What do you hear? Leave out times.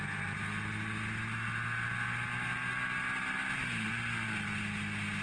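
Motorcycle engine running at track speed, heard from on the bike.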